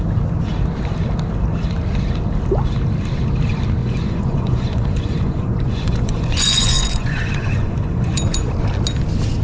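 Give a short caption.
Steady wind buffeting the microphone with water lapping against a kayak's hull.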